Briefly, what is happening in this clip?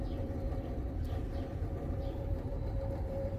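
A steady hum with one constant, unchanging tone over a low rumble.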